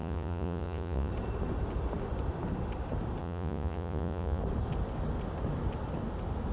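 Steady low outdoor rumble of distant traffic, with faint light footsteps on a wooden boardwalk ticking through it.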